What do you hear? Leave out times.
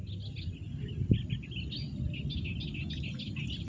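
Small birds chirping continuously in the marsh, many short high calls overlapping, over a steady low rumble of wind on the microphone.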